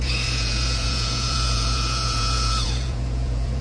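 Electric gear motor of a motorized water shutoff valve whining steadily for about two and a half seconds as it closes the water supply, winding down when the valve reaches the closed position.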